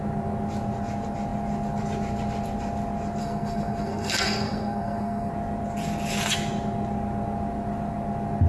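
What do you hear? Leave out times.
Red onion being peeled with a knife on a wooden cutting board: scattered soft knocks, ticks and scrapes of skin and blade.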